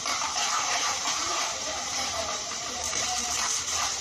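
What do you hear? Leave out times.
Sliced shallots frying in hot coconut oil in a small pan, a steady sizzle with frequent sharp pops and crackles, stirred with a metal spoon. The spitting comes from a little water left in the pan.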